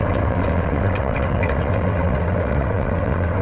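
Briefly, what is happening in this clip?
Belarus 510 tractor's four-cylinder diesel engine running steadily under load while driving a rotavator through the soil.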